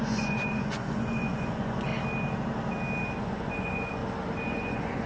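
Telehandler's backup alarm beeping, one even tone about once a second, over the machine's steady engine running.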